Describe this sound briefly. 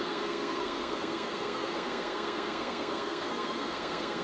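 1952 Bullard Cutmaster vertical turret lathe running under power: a steady hum of its main motor and gear drive at an even level, with a few faint clicks.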